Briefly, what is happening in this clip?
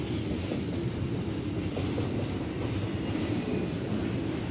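Double-stack intermodal well cars of a freight train rolling past: a steady low rumble of steel wheels on the rails.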